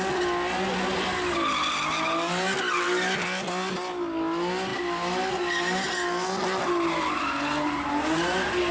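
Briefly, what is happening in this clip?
A car doing donuts: the engine is held at high revs while the tyres spin and squeal.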